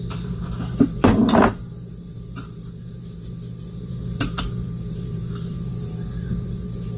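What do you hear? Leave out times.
Dry corn cob granules poured and shaken from a glass jar into a cotton sachet bag.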